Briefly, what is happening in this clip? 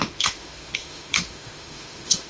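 Slime being squished and stretched by hand, making irregular sharp clicks and pops, sometimes several in quick succession.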